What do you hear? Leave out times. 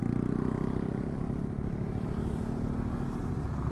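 Motorcycles riding past one after another over a steady low rumble. Each engine note swells and glides in pitch as the bike goes by, several times over.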